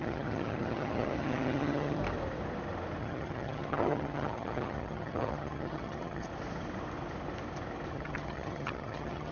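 Truck-mounted foldable aerial work platform running, its carrier truck's engine turning steadily while the hydraulic boom moves. A brief whine comes about half a second in, and two short sharper sounds come about three and a half and five seconds in.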